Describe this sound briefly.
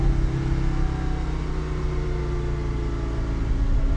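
The Jiotto Caspita's F1-derived Judd V10 engine, fitted with a muffler, running at speed on the road.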